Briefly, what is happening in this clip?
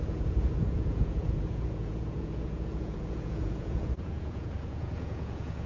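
A sailboat's engine running steadily as the boat motors along, a low drone mixed with water washing past the hull.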